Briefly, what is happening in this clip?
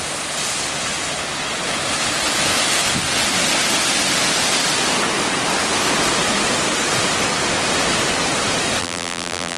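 Ocean waves breaking and washing over a rocky shoreline: a continuous rush of surf that swells irregularly as waves hit the rocks.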